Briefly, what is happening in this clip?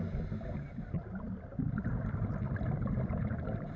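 Scuba regulator breathing underwater: slow breath cycles.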